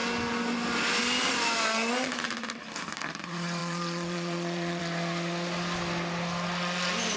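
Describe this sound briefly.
World Rally Car engines at high revs on gravel stages.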